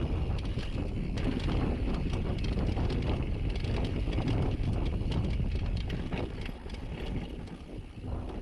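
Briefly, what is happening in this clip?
Downhill mountain bike rolling fast down a dirt trail: tyres running over dirt and loose stones, with the bike clattering and clicking over bumps and wind rushing on the microphone.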